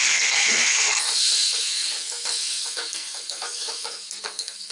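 Water added to hot oil in a wok-style pan sizzling loudly around stuffed bitter gourds. The hiss drops sharply about a second in and then dies away, while a spatula gives a few sharp taps and scrapes against the pan.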